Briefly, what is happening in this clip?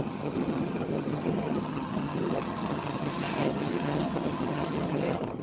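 Motorcycle riding along, its engine running under heavy wind noise buffeting the microphone: a loud, steady rumble.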